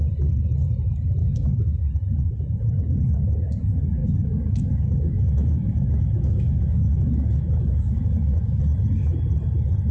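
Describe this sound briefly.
Cabin noise inside an easyJet Airbus A320-family airliner on descent: a loud, steady low rumble of engines and airflow.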